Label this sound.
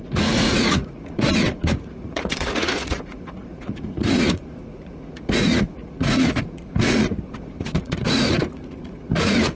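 cordless drill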